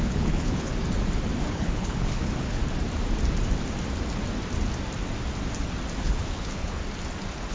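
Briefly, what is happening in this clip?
Thunderstorm: steady rain with rolling thunder.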